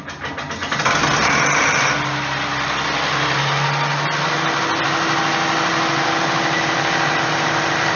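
A ship's auxiliary diesel engine started with a spring starter: the spring lets go suddenly and spins the engine in fast strokes, it catches about half a second in, picks up speed and settles into a steady run.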